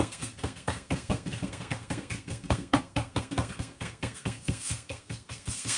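Paint being dabbed onto paper in quick repeated taps, several a second, as colour is blended from light into dark. A short rustling hiss comes near the end.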